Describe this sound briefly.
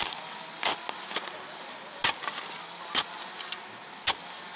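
A metal hoe chopping into garden soil.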